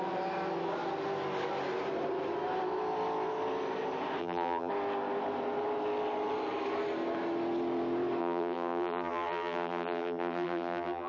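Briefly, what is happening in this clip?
A pack of late model stock cars racing around a short oval, their V8 engines running hard together. The engine notes stay loud and steady, wavering up and down as the cars lift and accelerate through the turns.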